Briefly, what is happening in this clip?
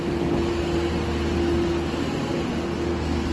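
Engine of a small articulated farm loader running steadily while it pushes manure along a concrete cowshed alley with its bucket.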